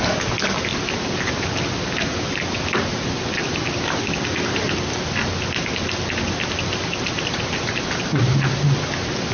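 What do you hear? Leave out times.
Two domestic cats eating soft, soupy rehydrated cat food from metal bowls: faint chewing with many small scattered clicks.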